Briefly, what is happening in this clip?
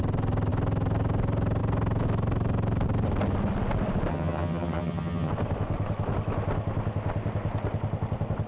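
2002 Buell Blast's single-cylinder 500 cc thumper engine, bored and high-compression, breathing through a large aftermarket exhaust. It runs steadily at cruising speed.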